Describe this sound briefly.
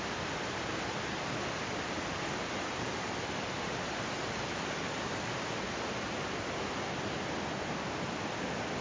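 Water pouring over a low concrete dam spillway, a steady even rush.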